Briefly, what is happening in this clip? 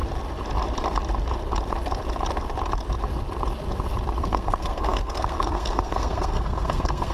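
Mountain bike riding over a gravel road: steady wind rumble on the bike-mounted microphone, with the tyres crunching and many small rattles and ticks from the gravel.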